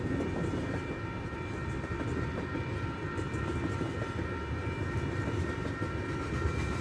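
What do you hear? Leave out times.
Freight train of covered hopper cars rolling past close by: a steady rumble and clatter of steel wheels on rail, with a high ringing of several tones held throughout.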